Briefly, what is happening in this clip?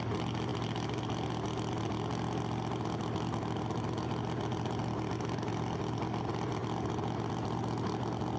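Pro Stock drag car's V8 running at high revs through a burnout, loud and steady.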